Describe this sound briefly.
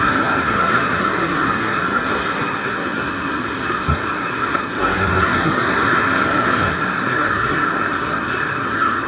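Can-Am ATV's V-twin engine running under way on a rough dirt trail, its note rising and falling with the throttle. A few short low thumps come through as the machine rides over bumps.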